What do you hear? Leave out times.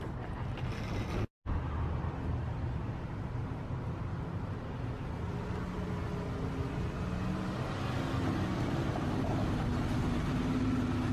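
Dodge Grand Caravan minivan driving up and pulling in close.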